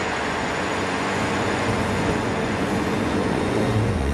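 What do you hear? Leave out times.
Daewoo DRC diesel railcar set approaching and passing at speed.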